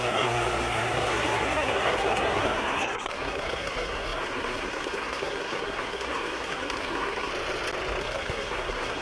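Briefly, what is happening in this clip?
Diesel engines of a small crawler bulldozer and a Hyundai dump truck running as the dozer tows the stuck truck.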